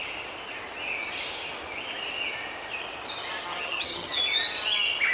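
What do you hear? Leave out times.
Birds chirping and whistling: a string of short calls and gliding notes over a faint hiss.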